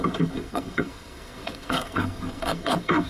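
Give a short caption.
Knife cutting strips into kahawai bait on a plastic cutting board: irregular light taps and clicks of the blade on the board.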